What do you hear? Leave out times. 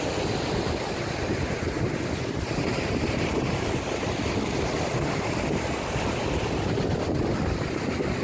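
Small ocean waves breaking and washing up a sandy beach.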